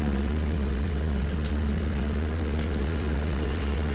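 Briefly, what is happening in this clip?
Spec Miata race car's inline-four engine running steadily as the car rolls slowly, heard from inside the cockpit.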